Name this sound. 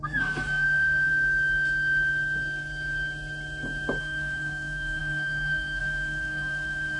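fuel injection system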